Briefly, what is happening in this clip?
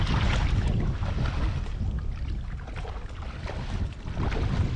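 Wind buffeting the microphone in a steady low rumble over shallow water sloshing.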